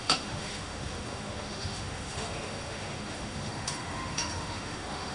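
Steady outdoor background noise with a low rumble and faint bird chirps. A few sharp clicks, one just after the start and one about four seconds in, come from produce and utensils being handled on the table.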